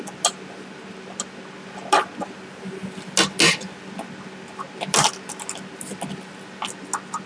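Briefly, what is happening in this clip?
Irregular clicks, taps and light clatter of a metal pliers multitool and small parts being handled on a stone countertop, mixed with laptop keyboard and trackpad clicks.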